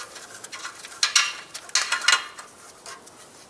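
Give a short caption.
Ratchet clicking on a 22 mm oxygen sensor socket and metal clinking as an oxygen sensor is unscrewed from the exhaust, in short bursts with pauses.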